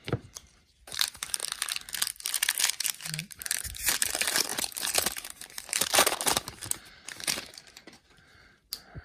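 A plastic Topps baseball card pack wrapper being crinkled and torn open by hand: a dense crackle starts about a second in and lasts until about eight seconds.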